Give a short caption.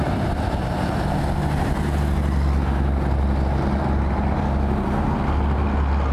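DAF 95 ATi 430 truck's inline-six diesel running through a straight-piped exhaust as it drives on the road.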